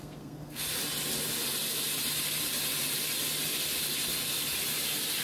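Kitchen sink tap turned on about half a second in, water running steadily into the sink.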